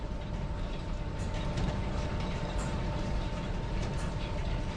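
Steady low mechanical running with a faint whine from the belt-driven shop machinery, with a few light metallic clicks as a steel leadscrew is screwed into a new square-threaded bronze nut, the thread going in smoothly.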